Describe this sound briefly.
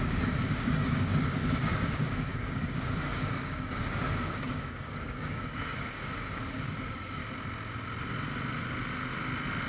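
Aprilia RSV 1000 R's V-twin engine running at road speed, mixed with wind rushing over the microphone.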